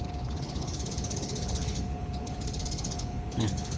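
Insects chirring steadily in the background, a high, fast-pulsing trill, with a brief voice sound near the end.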